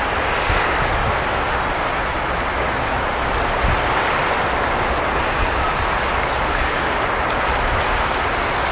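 Steady wash of wind and choppy harbour water, with a low wind rumble on the microphone.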